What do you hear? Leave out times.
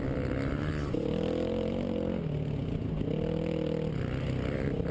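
Dirt bike engine heard from the rider's helmet camera, revving up and falling back again and again as it is ridden hard over a rough dirt track.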